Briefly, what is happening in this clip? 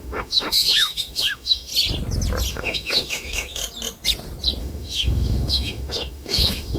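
Small birds chirping and twittering.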